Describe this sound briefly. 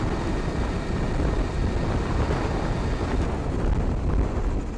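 Traxxas X-Maxx RC monster truck's brushless electric motor and gears whining, the pitch rising and falling with the throttle, over a heavy rumble of tyres on gravel and wind buffeting the onboard microphone.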